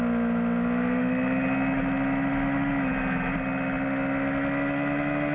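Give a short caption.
2011 Suzuki GSX-R750's inline-four with a full Yoshimura exhaust running hard on track, heard from onboard as a loud, steady high note.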